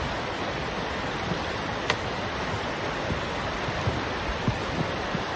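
A wide creek flowing, a steady rush of water. Near the end, soft footsteps in snow.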